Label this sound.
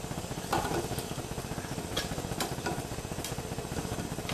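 spoon and can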